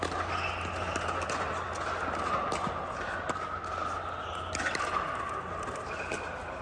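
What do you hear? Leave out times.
Scattered sharp pops of pickleball paddles striking plastic balls on surrounding courts, irregular and echoing in a large domed hall, over a steady low hum.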